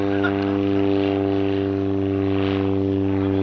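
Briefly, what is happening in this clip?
Grob G109B motor glider's four-cylinder piston engine and propeller droning steadily in a flypast. The pitch sinks slowly as it passes and the sound fades.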